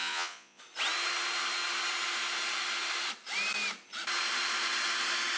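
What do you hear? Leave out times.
Cordless drill/driver driving screws through a rubber tread strip into a lawnmower wheel.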